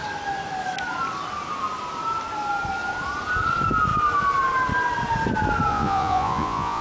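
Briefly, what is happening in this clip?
Emergency vehicle siren wailing in slow rising and falling sweeps that overlap, growing louder.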